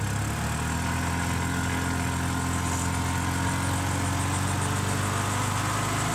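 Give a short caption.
Golf cart's motor running as it drives along, with road and wind noise.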